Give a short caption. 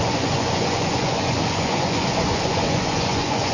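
Steady rush of running water in a koi pond, even and unbroken.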